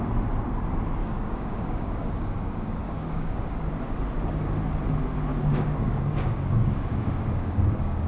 Traffic on Las Torres avenue during COVID-19 in phase 2 in León, Guanajuato. Mexico. In front of the Plaza Mayor shopping center.
This is a busy avenue. Although in this quarantine the difference in vehicular flow on this road is very noticeable.
(I stopped to record this while I was going to buy my mouth covers.)
I made this recording on April 14th, 2020, at 5:35 p.m.
I used a Tascam DR-05X with its built-in microphones and a Tascam WS-11 windshield.
Original Recording:
Type: Stereo
Esta es una avenida con mucho tráfico. Aunque en esta cuarentena sí se nota mucho la diferencia de flujo vehicular en esta vía.
(Me detuve a grabar esto mientras iba a comprar mis cubrebocas.)
Esta grabación la hice el 14 de abril 2020 a las 17:35 horas.